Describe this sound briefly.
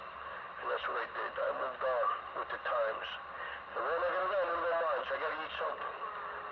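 Speech coming over a CB radio: voices talking in narrow, band-limited sound over a steady radio hiss.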